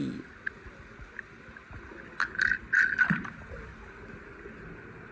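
A small toy car dropped into a swimming pool: a short cluster of splashes and plops about two and a half to three and a half seconds in, then a faint steady water hiss.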